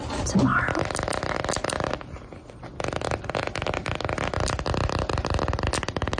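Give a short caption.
A kitten purring quietly and steadily close to the microphone.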